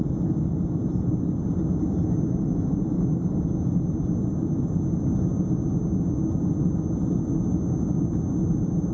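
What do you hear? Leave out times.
Steady cabin noise of a Boeing 767-300ER in the climb after takeoff: jet engines and rushing air heard inside the passenger cabin, even and unchanging, with a faint steady high whine above it.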